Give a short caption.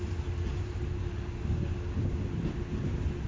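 Express passenger train running along the track, heard from an open carriage window.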